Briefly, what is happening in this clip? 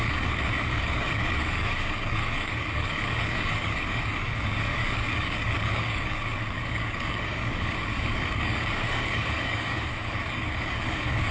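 Nissan 370Z driven sideways through standing water: wind buffeting the outside-mounted camera mixes with the hiss of tyre spray and the car's engine running underneath.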